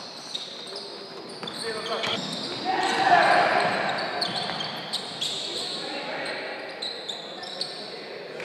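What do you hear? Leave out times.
Basketball game in a large gym: a ball bouncing on the court.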